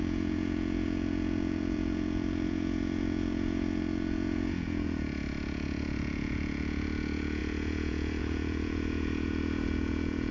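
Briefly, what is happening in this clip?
Dual-sport motorcycle engine running steadily while riding at cruising speed.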